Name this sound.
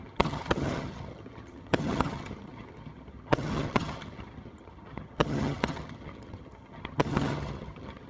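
firework cake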